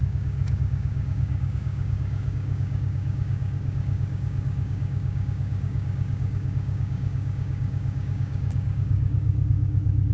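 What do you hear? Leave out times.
Naturally aspirated Subaru flat-four boxer engine idling through a fully custom dual exhaust: a steady, low, purring burble at the tailpipes.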